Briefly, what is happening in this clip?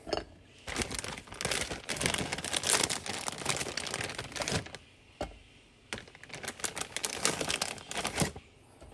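Kitchen handling noise: irregular crinkling with scattered light clicks and taps as food is moved onto a plate, with a few short pauses.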